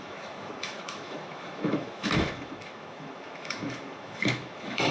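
A utility knife cutting fiberglass rope gasket, with small handling clicks and a few sharp knocks on a workbench, the loudest about two seconds in and a quick cluster near the end.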